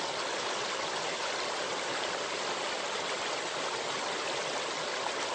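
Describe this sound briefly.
Water rushing and splashing steadily over rocks at a lake's edge.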